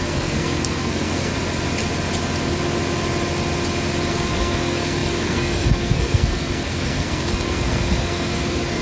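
Steady hum and hiss of an electric pedestal fan running, with a couple of low thumps about six and nine seconds in.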